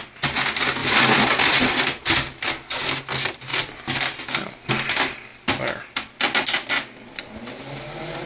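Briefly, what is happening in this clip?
Hands handling a foam (polystyrene) cooler lid close to the microphone: irregular clicks, knocks and rubbing.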